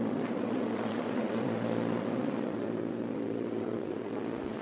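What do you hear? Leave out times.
Motorboat engine droning steadily while the hull runs through rough, breaking waves, with splashing wash and surf underneath.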